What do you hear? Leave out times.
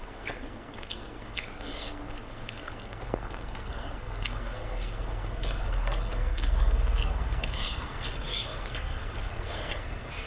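Close-miked chewing and wet mouth sounds of someone eating rice with fish curry, with small clicks and squishes throughout.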